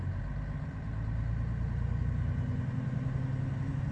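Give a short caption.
Heard from inside the cabin of a 1997 Scania CN113CLL bus: its Scania DSC 11.71 diesel engine idles steadily.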